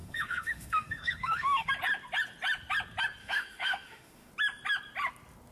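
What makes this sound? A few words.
dog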